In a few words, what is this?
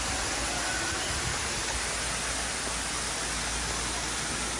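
water splash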